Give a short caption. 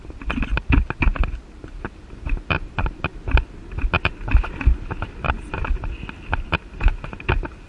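A horse cantering on sand arena footing, heard close up from a camera on its head.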